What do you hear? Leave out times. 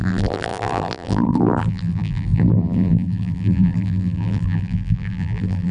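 Muffled underwater sound picked up by a submerged camera.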